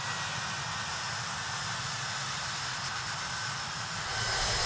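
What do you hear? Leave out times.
Rolls-Royce Spey turbofan engines of a Hawker Siddeley Nimrod running on the ground: a loud jet whine of several tones over a deep rumble.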